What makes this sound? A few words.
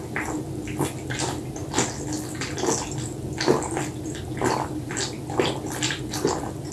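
drinking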